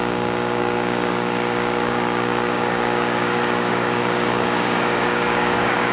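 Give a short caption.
Steady machine hum made of several held low tones, with a few faint, short high chirps.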